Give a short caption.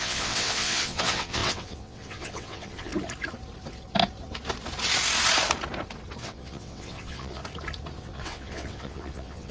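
Vienna malt poured from a bag into the hot water of a brew-in-a-bag kettle while mashing in.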